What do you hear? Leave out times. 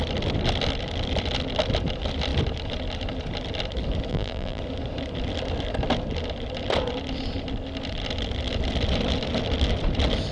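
Cyclocross bike ridden fast over grass and dirt: a steady rumble of tyres and wind on the microphone.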